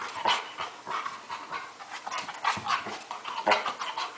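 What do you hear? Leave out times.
Dog panting hard in short, uneven breaths during rough play with a cat.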